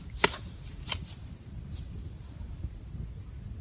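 Dry bamboo grass stalks being cut, with two crisp snaps, the first about half a second in and the second about a second in, and a fainter one near two seconds. After that only a low, steady background hum remains.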